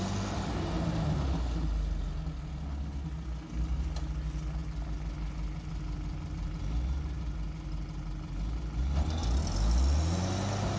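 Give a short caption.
UAZ off-road engines running under load during a tow on a snowy track.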